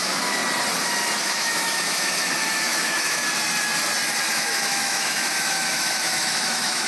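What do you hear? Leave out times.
London Air Ambulance's MD 902 Explorer helicopter running on the ground with its rotor turning: a loud, steady turbine whine over a constant rush of engine and rotor noise.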